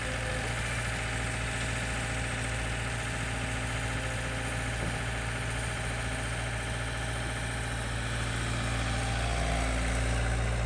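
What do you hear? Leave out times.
LOVOL FR80E excavator's diesel engine running steadily as the machine digs and swings wet soil, swelling a little louder at times as the hydraulics take load.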